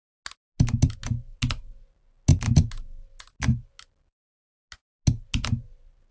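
Keys pressed on a computer keyboard, in three quick runs of keystrokes.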